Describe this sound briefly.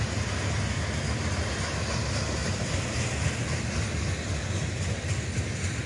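Freight train of centerbeam flatcars loaded with lumber rolling past: a steady, deep rolling noise of steel wheels on the rails, without letup.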